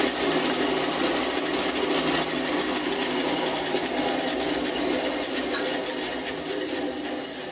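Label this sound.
bandsaw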